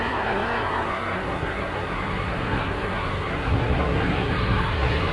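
Boeing 787 Dreamliner's jet engines running as the airliner rolls along the ground: a steady rumble and rush that gets a little louder and deeper about three and a half seconds in.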